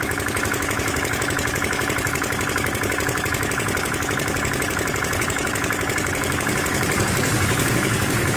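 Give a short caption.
An engine running steadily.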